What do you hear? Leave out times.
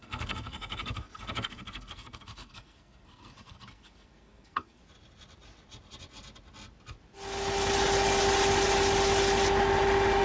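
A chisel scrapes and pares wood in uneven strokes.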